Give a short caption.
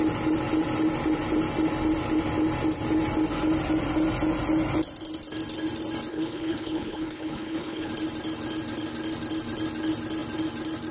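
Diesel injection pump test bench running a VE rotary injection pump under test: a steady mechanical hum with a regular pulsing beat.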